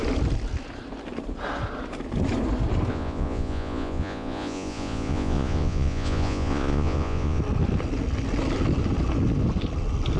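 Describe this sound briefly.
Wind rumbling on a GoPro's built-in microphone while mountain biking, mixed with scattered knocks and rattles from the bike over rough trail.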